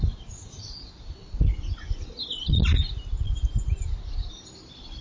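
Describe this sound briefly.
Small songbirds chirping and calling, a dense run of short, high notes, with a few brief low thuds now and then.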